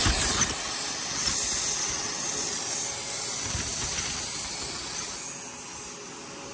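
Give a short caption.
A power tool working on the steel of a truck tailgate.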